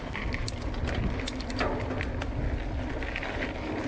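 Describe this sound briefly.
Mountain bike ridden on a dirt singletrack.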